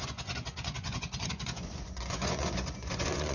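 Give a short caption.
Loud car engine running with a rough, choppy exhaust note.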